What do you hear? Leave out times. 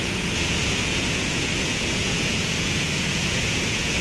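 Student-built Venom liquid-propellant rocket engine firing in a static hotfire test: a steady, unbroken rush of exhaust noise that does not change through the firing.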